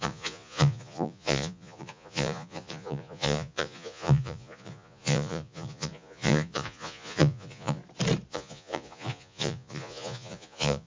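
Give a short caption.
Slime being squeezed and kneaded by hand: a run of sharp crackles, clicks and pops.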